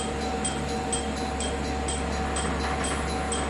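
The diesel engine of a KiHa 47 railcar idles, heard from inside the passenger cabin. The low drone holds steady, with a faint high tick repeating about twice a second.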